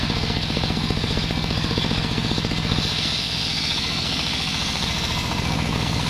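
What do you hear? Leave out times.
Table-mounted circular saw running steadily while its blade rips lengthwise through a sengon log.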